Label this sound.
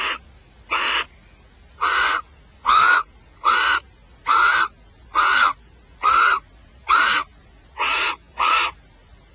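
barn owl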